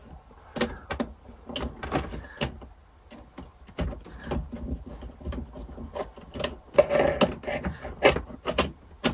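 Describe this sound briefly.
Irregular clicks, taps and scraping of a plastic socket faceplate being handled and pressed into position against a metal panel while its screw holes are lined up.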